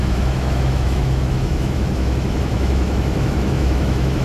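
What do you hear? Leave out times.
Steady low rumble of engine and tyre noise heard from inside a vehicle driving through a road tunnel, with a constant hum and no breaks.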